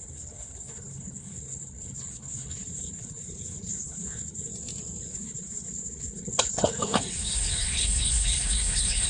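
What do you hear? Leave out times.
A chorus of insects with a steady high trill.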